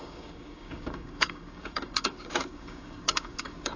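Irregular sharp metallic clicks and clinks of a hand wrench working a stubborn bolt.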